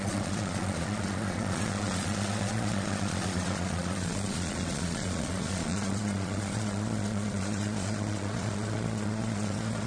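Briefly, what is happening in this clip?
Mini rice thresher running steadily, its motor humming at a constant pitch while bundles of rice stalks are fed against the spinning spiked drum.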